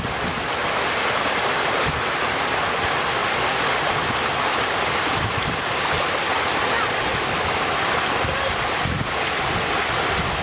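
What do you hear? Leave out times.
Muddy flash-flood water rushing and cascading over a low weir and down through rocks in a wadi, a loud, steady rush.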